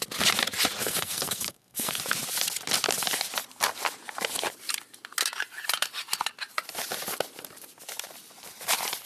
Office File Folder
akten, aktenordner, equipment, fax, file-folder, files, handling, home-office, office, ordner, paper, sort-by, staples, work